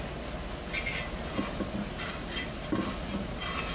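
Light handling sounds on a ceramic platter: soft scrapes and small clinks as a plastic squeeze-bottle applicator and a hand move over the glazeware, a few short scratchy sounds with a sharper click about three seconds in.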